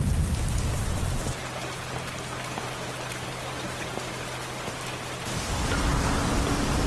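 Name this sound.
rain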